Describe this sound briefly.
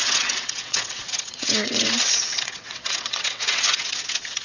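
Clear plastic cover film on a diamond painting canvas crinkling and crackling as hands lift it and peel it back from the canvas's sticky poured-glue surface.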